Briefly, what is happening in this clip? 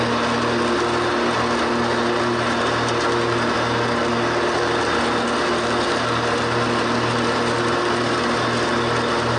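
Ride-on lawn mower engine running.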